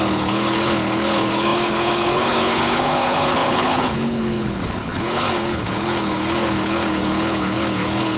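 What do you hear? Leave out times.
Dirt late model race car's V8 engine at full throttle, heard from inside the cockpit.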